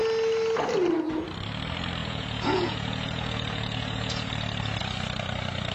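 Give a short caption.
Tractor engine running steadily.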